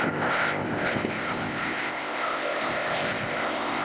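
Dassault Falcon 2000LX business jet on landing approach, its twin Pratt & Whitney PW308C turbofans running at approach power: a steady rush of jet noise with a whine over it.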